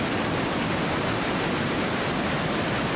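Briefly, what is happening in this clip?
Trümmelbach Falls, glacial meltwater waterfalls pounding through a rock gorge inside the mountain: a loud, steady rush of water.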